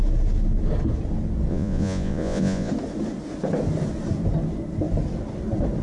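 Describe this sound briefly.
Wooden sliding doors rolling in their tracks with a low rumble and knocking, mixed with the bumps and rustle of a handheld camera being carried.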